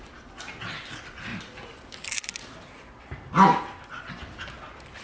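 An adult dog and puppies scuffling in rough play, with panting and small noises, and one short, loud yip about three and a half seconds in.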